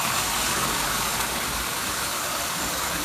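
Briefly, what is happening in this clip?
American Flyer S-gauge model trains running on the layout's track loops, including a steam locomotive: a steady whir of the electric motors and the running noise of wheels on the rails.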